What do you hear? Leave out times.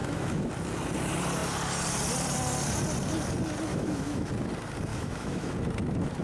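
Engine of a moving road vehicle running steadily, with road and wind noise.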